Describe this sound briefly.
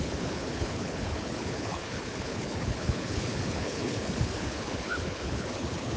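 Low surf breaking and washing up a sandy beach in a steady rush, with wind buffeting the microphone.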